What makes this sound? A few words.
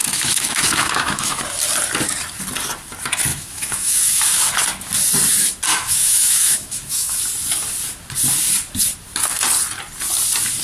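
canvas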